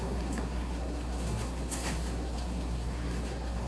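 Thick, creamy chicken pot pie filling simmering on low in a cast-iron skillet, faint soft bubbling pops over a steady low hum.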